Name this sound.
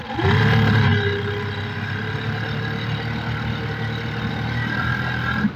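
sewing machine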